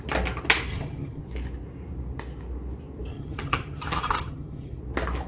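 Small plastic toy stove pieces being handled and set down on carpet: a few soft rustles and light plastic clicks, the sharpest about half a second in.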